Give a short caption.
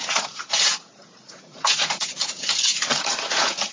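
Clear plastic photocard sleeves and wrappers crinkling and rustling as cards are handled and slid into binder pockets, with many small clicks and taps throughout.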